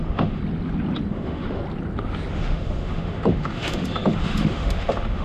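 Water slapping against a plastic kayak hull, with low wind rumble on the microphone. There are a few light knocks and ticks scattered through it, most of them around the middle.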